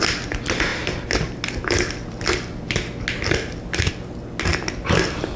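Hand-twisted lemon pepper grinder being cranked over fish fillets, giving a run of short gritty crunching clicks, about two a second. It is barely dispensing, which the cook puts down to old seasoning.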